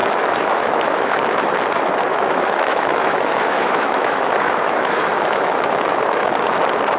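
Steady rush of wind and road noise from a car at highway speed, picked up by a microphone above the car's roof with wind blowing across it.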